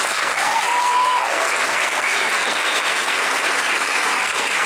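Small audience clapping steadily.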